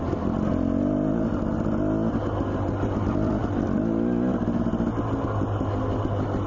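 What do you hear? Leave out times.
Dirt bike engine heard from on board the bike, its pitch repeatedly rising and dropping back as the rider opens and closes the throttle over rough trail.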